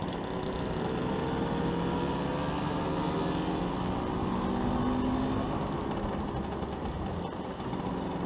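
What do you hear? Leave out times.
Vespa scooter's two-stroke engine heard from the saddle while riding.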